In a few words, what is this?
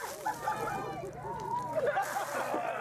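water splash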